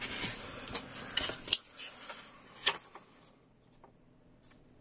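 Hands handling a bench power supply on a wooden desk and picking up its paper operation manual: rustling with a few sharp clicks and knocks in the first three seconds, then quiet.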